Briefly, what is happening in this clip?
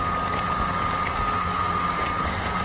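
A boat's motor running steadily under way, with a constant high whine over a low hum and the rush of wind and water.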